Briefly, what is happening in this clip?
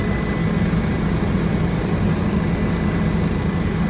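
Light aircraft's engine and propeller running steadily, heard from aboard: a loud, unbroken low drone with a faint thin whine.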